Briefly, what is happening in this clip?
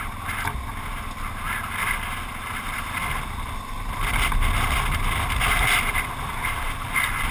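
Yamaha XT660Z Ténéré's single-cylinder engine running while riding along a gravel road, mixed with wind noise and tyre noise on the gravel.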